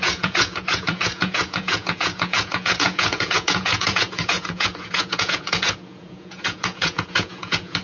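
Peeled raw plantain pushed rapidly back and forth over the steel blade of a plastic mandoline slicer set thin for chips, each stroke a short rasping scrape, about five a second. The strokes pause briefly about five and a half seconds in, then resume.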